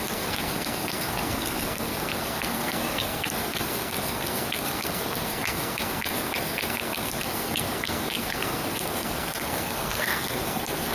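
Ragdoll cat lapping milk from a stainless steel bowl: a run of short wet clicks, faint and scattered at first, then louder in a quick series of about three laps a second around the middle.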